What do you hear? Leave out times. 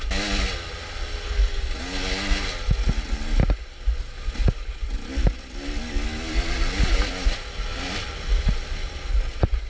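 KTM dirt bike engine revving up and down again and again, its pitch rising and falling with the throttle over rough trail. Heavy low rumble and frequent sharp knocks and rattles from the bike jolting over bumps run through it.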